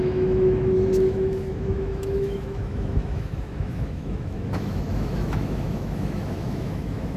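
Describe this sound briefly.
Car interior driving noise as the car moves off from traffic lights: a low engine and road rumble.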